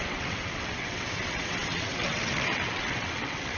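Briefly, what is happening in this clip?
Metal balls rolling along the wire rails of a large marble run, a steady rattling rumble with scattered clicks.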